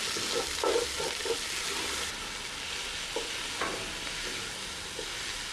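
Diced onions and bell peppers sizzling in hot oil in a cast-iron Dutch oven, with a wooden spatula scraping and knocking against the pot a few times as they are stirred.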